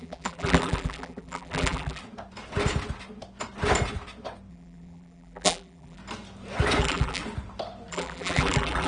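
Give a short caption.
Briggs & Stratton Quantum single-cylinder mower engine pulled over repeatedly on its recoil starter, the cranking coming in bursts with pauses between runs of pulls. It fails to start and only sputters a little: a no-start despite spark and good compression, with the timing in doubt.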